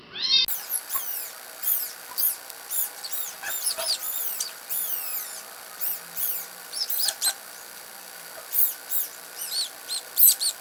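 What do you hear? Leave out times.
Newborn kitten, a few days old, mewing in short, high-pitched cries, repeated at irregular intervals.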